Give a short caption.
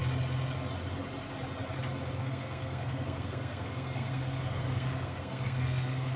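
Case 770 backhoe loader's diesel engine running steadily while the backhoe arm digs, the engine note rising and easing slightly as the hydraulics work.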